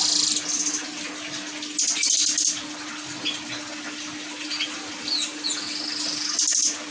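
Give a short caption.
Caged blue nuthatch (rambatan doraemon) calling: four loud bursts of high, rapid trilling.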